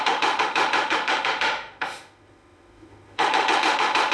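Kitchen knife chopping mushrooms fast on a cutting board, about six or seven quick knocks a second. The chopping stops about two seconds in and starts again sharply a second and a half later.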